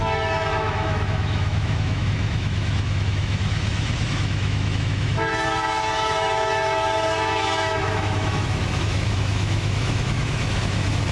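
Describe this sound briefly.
Container cars of an intermodal freight train rolling past with steady rail noise.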